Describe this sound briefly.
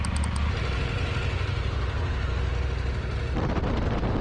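KTM adventure motorcycle engine idling steadily.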